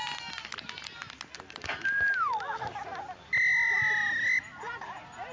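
A referee's whistle blown once, a steady high note about a second long midway, signalling a stop in play. It is the loudest sound here; before it come scattered shouts from the sideline.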